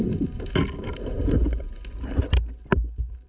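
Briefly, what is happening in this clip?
Underwater sound through a camera housing: gurgling bubbles over a low rumble, with many sharp clicks and knocks as a speared eel is handled on the spear shaft.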